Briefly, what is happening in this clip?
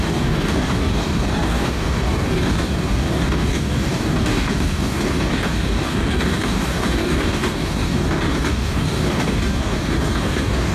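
Kansas City Southern freight train rolling past: a steady, heavy rumble of the cars, with the clickety-clack of wheels over rail joints.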